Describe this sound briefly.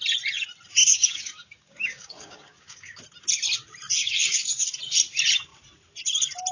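Budgerigar chicks chirping: short, raspy, high-pitched calls repeated in irregular bursts.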